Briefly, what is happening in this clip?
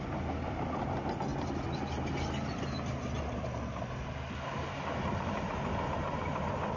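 Heavy diesel earthmoving machinery running steadily under load.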